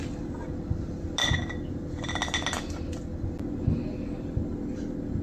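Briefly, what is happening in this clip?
Light ringing clinks of ceramic dishes as a wooden spoon serves pudding from a baking dish onto a plate.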